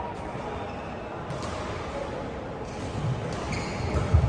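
Badminton rackets striking shuttlecocks: a few sharp, spaced-out hits over the steady background noise of a large, echoing sports hall.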